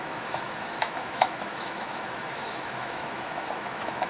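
Steady background hiss of room noise, with two light clicks a little under half a second apart about a second in.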